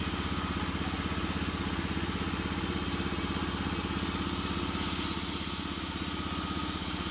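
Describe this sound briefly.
Band saw running steadily while a teak beam is fed through the blade, its drive giving a constant mechanical drone.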